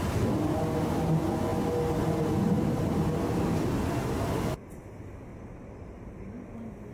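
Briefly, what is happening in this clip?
Vehicle assembly plant noise in three cuts.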